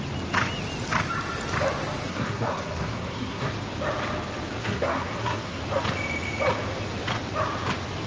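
Hoofbeats of a ridden stock horse gelding loping on arena sand, a regular beat of dull strikes that thins out mid-way and picks up again near the end. Short high piping calls sound over them from about a second in.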